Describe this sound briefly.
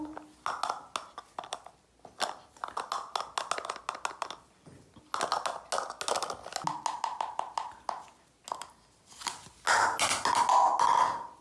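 Young sulphur-crested cockatoo making rapid clicking, raspy chatter in repeated bursts, mixed with taps of plastic stacking cups against its beak.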